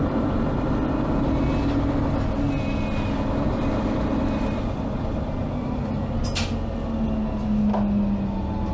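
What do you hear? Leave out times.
Mercedes-Benz O530 Citaro city bus under way, heard from inside the passenger cabin: the diesel engine runs steadily.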